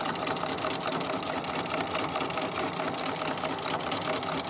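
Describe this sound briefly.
Domestic electric sewing machine running fast and steady, its needle stitching through a layered mini quilt in free-motion quilting, with the feed dogs dropped and a free-motion foot on.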